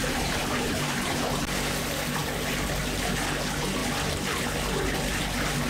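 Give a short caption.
Water curtain of a paint spray booth running: a steady wash of water pouring and splashing down the booth's back wall, with a faint steady hum underneath.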